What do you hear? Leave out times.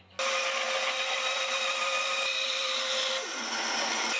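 Bandsaw cutting through a stack of laminated recycled skateboard decks.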